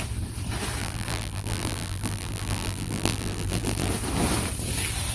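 Shredded mulch pouring out of a woven polypropylene sack onto a compost pile: a steady rustling patter of many small pieces landing, which stops near the end.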